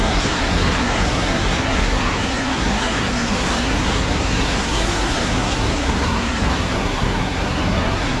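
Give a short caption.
Steady hiss of rain falling, mixed with city traffic.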